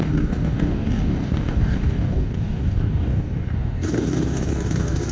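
Trail motorcycle engines running, rough and loud, with an abrupt change about three and a half seconds in to a steadier engine note.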